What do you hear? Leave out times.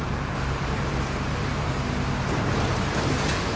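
Diesel engines of heavy track-work machinery, an excavator and a hi-rail crane, running steadily.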